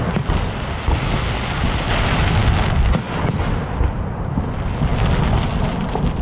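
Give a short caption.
Fireworks display.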